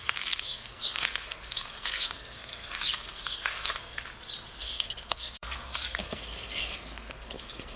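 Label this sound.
bird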